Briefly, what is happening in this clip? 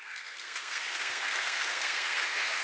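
A large audience applauding.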